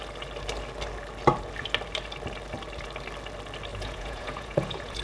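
Egusi sauce sizzling faintly in a steel pot, with scattered crackles and a wooden spoon knocking and scraping as it stirs the meat through, more ticks near the end.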